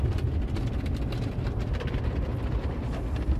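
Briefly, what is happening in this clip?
Peco tunnel car wash heard from inside the car.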